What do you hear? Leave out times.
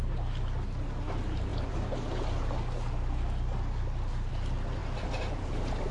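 A boat's engine running with a steady low hum, under the noise of wind and sea wash.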